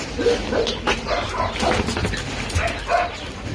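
A dog making several short, soft vocal sounds, amid rustling and small clicks from handling close by.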